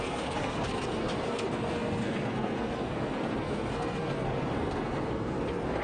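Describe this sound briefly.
Tunnel car wash brushes and water sprays working over an SUV, heard from inside the cabin as a steady, loud wash of spray and scrubbing, with a thin steady tone from the wash machinery running through it.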